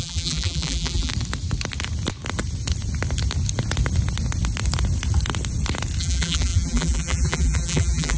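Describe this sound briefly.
Wood campfire crackling and popping with a steady low rumble underneath.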